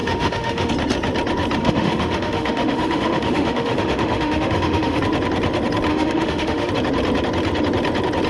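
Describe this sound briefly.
A 1.5-inch scale, 7½-inch gauge coal-fired Long Island H-10 2-8-0 live-steam locomotive running under way, heard from close beside it as a steady, fast mechanical clatter, with a faint steady tone underneath.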